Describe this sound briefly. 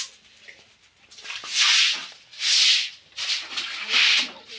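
Hand broom sweeping a damp concrete floor.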